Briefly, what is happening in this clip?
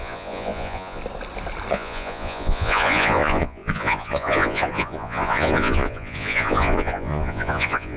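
Seawater sloshing and splashing around a camera held at the waterline as a diver swims through small waves, in irregular surges.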